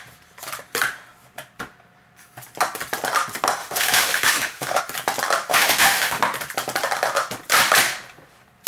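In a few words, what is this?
stacking cups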